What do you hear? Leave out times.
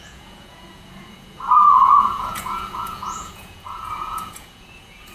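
Zebra dove (perkutut) cooing.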